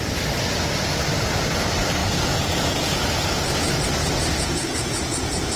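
Seashore ambience: a steady wash of surf and wind. About two-thirds of the way in, a high-pitched insect chirping starts, about four or five pulses a second.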